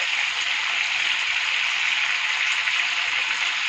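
Chicken thighs and drumsticks sizzling steadily in olive oil in a terracotta cazuela as they brown.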